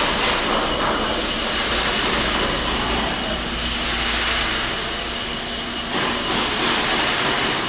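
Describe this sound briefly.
Probat G75 drum coffee roaster running with its gas burners lit: a steady hiss and rumble.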